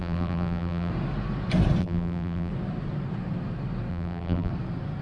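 John Deere row-crop tractor's diesel engine running steadily as it pulls a grain cart, with one loud clank about one and a half seconds in and a lighter knock a few seconds later.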